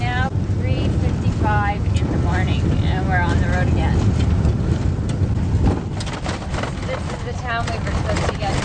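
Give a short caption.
Van driving on a gravel road, heard from inside the cab.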